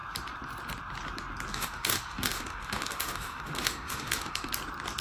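Plastic chips packet crinkling and crackling in irregular bursts as a child rummages inside it for chips.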